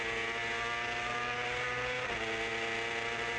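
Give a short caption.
Racing motorcycle engine heard onboard at full race pace, with wind rushing over the microphone.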